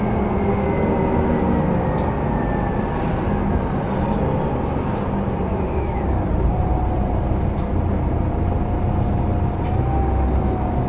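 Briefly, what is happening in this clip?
Solaris Urbino 18 articulated city bus driving.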